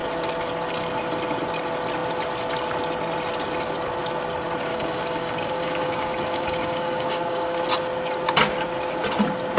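Water running steadily through the GOLDROP gold separator's funnel and feed tubing, with a constant hum under it. A few light clicks come near the end.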